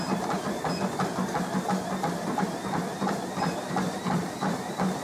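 Running footfalls on a treadmill, about three strikes a second, over the steady hum of the treadmill's motor and belt as the speed is raised to near 14 km/h.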